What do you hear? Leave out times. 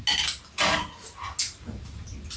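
Eating at a table: chopsticks and a metal spoon clicking and scraping against ceramic bowls and a plastic food container, with chewing and mouth noises.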